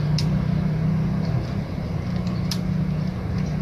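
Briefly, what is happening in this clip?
A few light metallic clicks of long-nose pliers gripping and twisting a copper wire splice tight, over a steady low hum.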